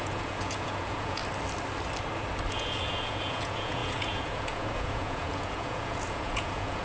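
Soft eating sounds close to the microphone: fingers tearing deep-fried luchi and scooping chicken curry, heard as scattered small clicks and squishes over a steady low hum.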